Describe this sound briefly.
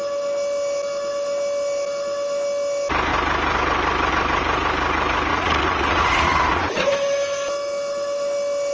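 Small motor on a miniature model tractor driving its post-hole auger.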